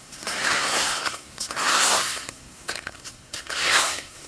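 Slush and ice chips being scraped away from around a freshly drilled ice-fishing hole: three main crunchy scrapes, with a few fainter ticks between them.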